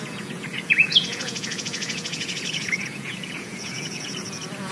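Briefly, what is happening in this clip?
Insects in a summer meadow chirping in repeated high trills.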